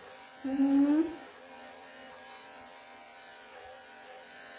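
Wahl professional pet clippers running with a steady, even buzz as they shave through a Persian cat's thick coat. About a second in, a short vocal sound rising in pitch stands out briefly above the buzz.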